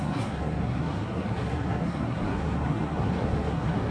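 A steady low hum with a faint even hiss above it, running without change.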